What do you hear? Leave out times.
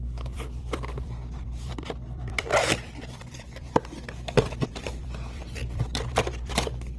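Earphone packaging being handled: irregular rustling, crinkling and tearing of plastic bags, paper cards and cardboard box inserts.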